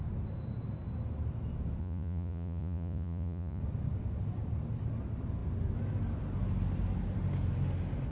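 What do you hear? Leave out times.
Steady low rumble of city street traffic.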